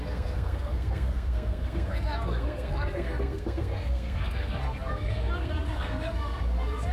Washington Park, S Dr Martin Luther King Jr Dr, Chicago, IL, USA - African Fest 1
Recorded on Zoom H2 with in ear binaural mics
This is recording took place at the African Festival of the Arts on Labor Day Weekend 2012
3 September 2012